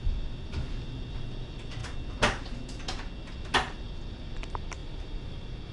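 A tall wooden cabinet door being unlatched and swung open, giving a handful of sharp clicks and knocks, the loudest about two and a half and nearly three and a half seconds in, over a steady low background hum.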